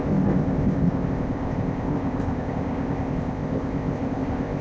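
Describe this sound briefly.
Running sound heard inside a Tokyo Waterfront Area Rapid Transit 70-000 series car with its original, unrenewed VVVF equipment: a steady rumble of wheels on rail and running gear.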